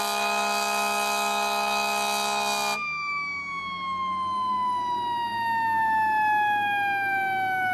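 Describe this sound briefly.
Fire engine siren wailing, its pitch rising and falling in long glides.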